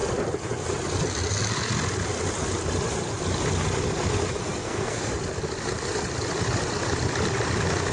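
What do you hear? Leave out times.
Flitzer biplane's engine and propeller running steadily at taxi power, a low even drone with small swells in level.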